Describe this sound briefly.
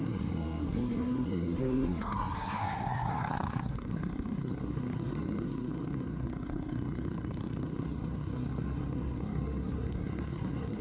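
Onboard sound of a Briggs & Stratton LO206 single-cylinder four-stroke kart engine.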